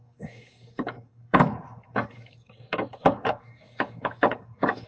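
Small fasteners being pushed onto an emblem's studs from behind a car body panel: an uneven run of about a dozen sharp clicks and knocks, the loudest about one and a half seconds in.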